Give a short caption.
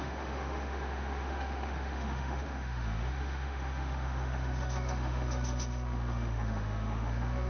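Heavy diesel engine of an earthmoving machine running steadily.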